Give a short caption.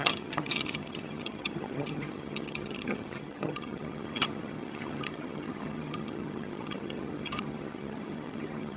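Steady wind and water noise around a small aluminium fishing boat at sea.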